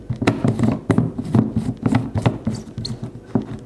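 Plastic clicking and knocking as the blade base is screwed by hand onto a filled Nutribullet cup. The clicks are irregular, about two or three a second.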